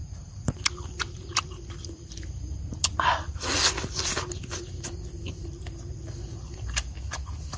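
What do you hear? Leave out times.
Close-up chewing of octopus.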